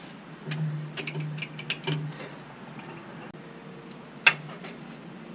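Ratchet wrench clicking in short runs as bolts are backed out of a 6.4 Hemi engine block, then one sharp metallic click about four seconds in.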